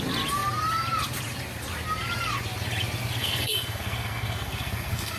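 Caged budgerigars (parakeets) chirping, with two drawn-out gliding whistles in the first half. A sharp click about three and a half seconds in, and a steady low hum underneath.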